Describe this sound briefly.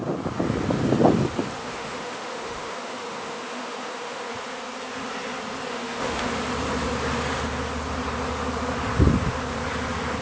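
A honeybee swarm in flight: a dense, steady hum of many bees, with a few brief louder swells now and then.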